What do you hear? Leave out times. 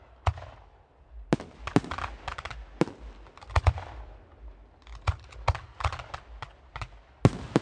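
Weco aerial fireworks display.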